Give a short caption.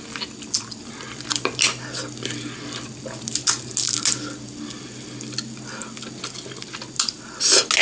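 Close-up eating of seafood boil: chewing and crunching with many sharp clicks as crab shell is picked apart and corn on the cob is bitten. A couple of short falling 'mm' hums.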